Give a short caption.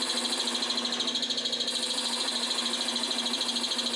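Wood lathe running with a steady hum and a high whine, while a spindle gouge cuts the spinning bottle-stopper blank, the cutting heard as a hiss that comes and goes.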